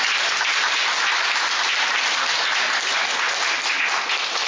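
Applause from a small audience, many hand claps running together into a steady patter that eases slightly near the end.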